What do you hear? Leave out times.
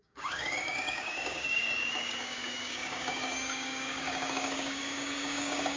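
Electric hand mixer whipping egg whites to stiff peaks in a glass bowl.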